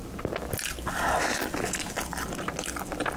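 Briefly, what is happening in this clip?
A person biting and chewing a crusty layered pastry, close to the microphone: a run of small crunches and clicks.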